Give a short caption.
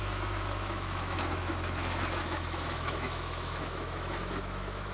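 Farm tractor's diesel engine running steadily as it tows a road grader along a dirt forest road.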